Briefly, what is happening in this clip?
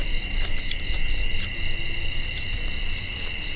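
Night insects, crickets, calling steadily.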